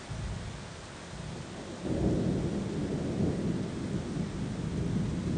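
Thunder rumbling over steady rain. The low rumble swells suddenly about one and a half seconds in and keeps rolling.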